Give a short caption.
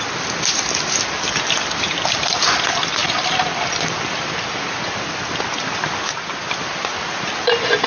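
Campfire crackling with scattered sharp pops, mixed with light metallic clinks of a steel flask and cup being handled.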